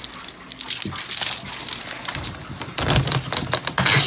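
Irregular light clicks, taps and rustling of hands at work, as a bearded dragon's enclosure is opened and reached into.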